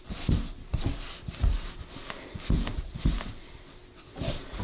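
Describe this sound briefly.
Hands squeezing and mixing a stiff, dryish flour dough in a mixing bowl: soft scuffing and rustling.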